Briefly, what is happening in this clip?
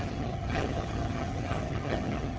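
Huwei Sugar Factory's 762 mm narrow-gauge sugarcane train rolling past: a steady low rumble with repeated clacks of the wheels over the rail joints.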